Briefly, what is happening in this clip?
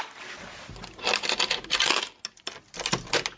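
Light clinks and clatters of small hard objects being handled.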